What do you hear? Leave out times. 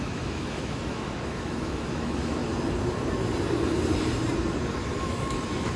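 Kyushu Shinkansen train running at speed.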